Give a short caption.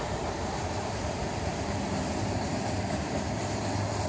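Freight cars of a mixed manifest train rolling past at steady speed: the even, unbroken noise of steel wheels running on the rails.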